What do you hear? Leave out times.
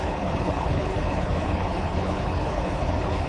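Komatsu hydraulic excavator's diesel engine running at a steady speed, a low hum with a few steady tones over it, while the loaded bucket is held still.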